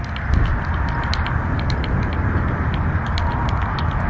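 Wind buffeting the microphone as a steady low rumble, with a string of light, irregular clicks and ticks over it.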